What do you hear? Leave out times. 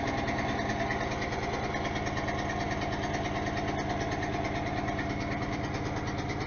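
Predator 8750 portable generator's single-cylinder gasoline engine running steadily, just after being started.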